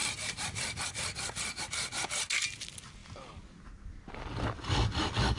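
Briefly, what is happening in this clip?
Hand saw cutting through green alder poles in quick, even back-and-forth strokes.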